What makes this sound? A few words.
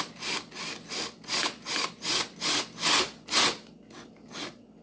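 cordless drill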